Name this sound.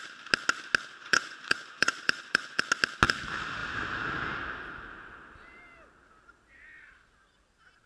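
explosion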